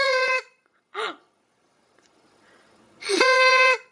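A small toy horn blown twice: two short, steady, reedy toots about three seconds apart, each lasting about half a second.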